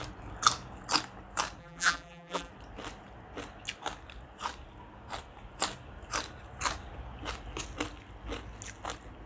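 Close-miked crunchy chewing of a raw green vegetable stalk, with sharp crunches about twice a second.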